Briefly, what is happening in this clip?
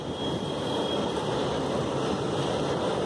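Loaded bogie flat wagons of a freight train carrying steel rails rolling past: a steady rumble of steel wheels on the track.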